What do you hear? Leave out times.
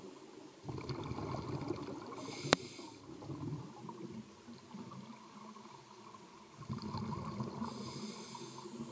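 Scuba diver breathing underwater through a regulator.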